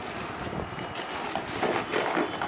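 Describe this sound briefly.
Cardboard carton and plastic wrap being handled.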